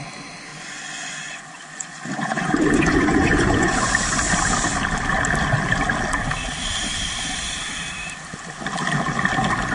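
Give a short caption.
Scuba diver's regulator breathing, recorded underwater: long spells of rumbling, gurgling exhaust bubbles alternate with short hissing inhalations, repeating over several breaths.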